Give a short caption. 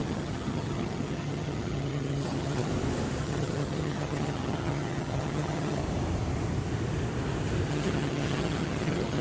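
Sea surf washing against the shore, a steady rushing that swells and eases, with wind buffeting the microphone.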